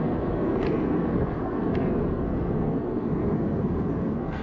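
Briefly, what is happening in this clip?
Hurricane eyewall wind with driven rain, a loud, steady, deep rushing noise.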